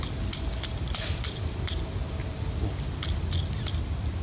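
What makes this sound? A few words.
shotgun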